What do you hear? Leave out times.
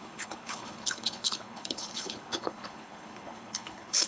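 A person chewing grilled fish, rice and vegetables eaten by hand, with many irregular sharp mouth clicks and small crunches.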